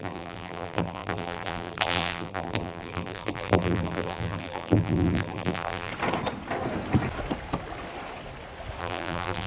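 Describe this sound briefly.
Oars of a small rowboat being worked through shallow floodwater: irregular knocks and clunks of the oars in their oarlocks and splashes of the blades, over a steady wash of water and light wind on the microphone.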